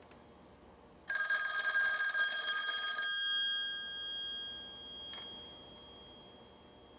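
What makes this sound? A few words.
telephone bell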